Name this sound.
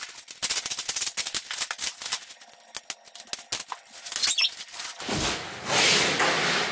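packing foam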